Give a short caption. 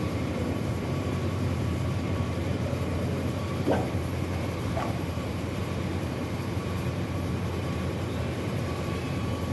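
Steady hum of factory machinery with a faint constant whine above it, broken by a few light knocks.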